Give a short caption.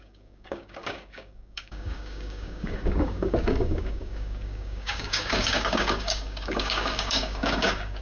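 Groceries being handled and put away: scattered clicks, taps and knocks of plastic containers and packaging set down on a stainless-steel counter.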